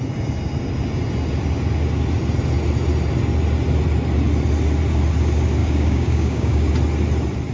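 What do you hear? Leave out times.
Case IH 2388 combine harvesting corn, heard from inside the cab.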